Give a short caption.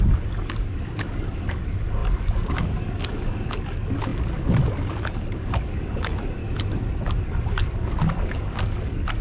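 Water lapping and slapping against the hull of a drifting fishing boat, with many sharp, irregular clicks and ticks.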